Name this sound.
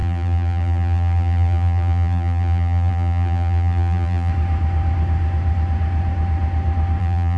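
diesel locomotive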